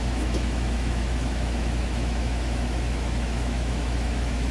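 Steady low hum with an even hiss underneath, unchanging room background noise, with two faint light clicks in the first second.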